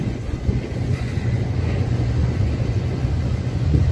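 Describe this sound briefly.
A steady low rumble from a Herzog rail train's flatcars loaded with long welded rail rolling slowly past. Short, high-pitched metal squeals break in several times.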